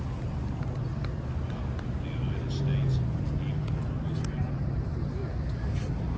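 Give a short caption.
Steady low rumble of outdoor background noise, with indistinct voices of people around now and then.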